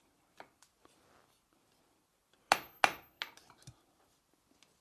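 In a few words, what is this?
hammer on anvil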